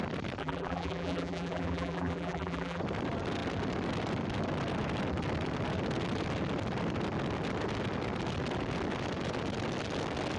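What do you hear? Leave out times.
Bajaj Pulsar 150's single-cylinder engine running at speed, under a loud, steady rush of wind over the microphone.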